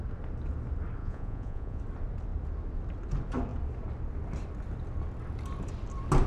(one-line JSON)
{"title": "near komagome station, tokyo - at sundown", "date": "2013-11-12 16:32:00", "description": "above JR Yamanote Line, beyond train tracks horizon bright autumn sun is descending into the Tokyo's underworlds", "latitude": "35.74", "longitude": "139.75", "altitude": "29", "timezone": "Asia/Tokyo"}